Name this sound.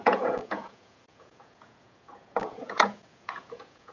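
vise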